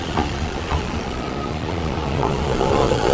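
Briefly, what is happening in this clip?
Appenzellerbahnen Walzer electric multiple unit rolling slowly past close by, wheels running on the rails.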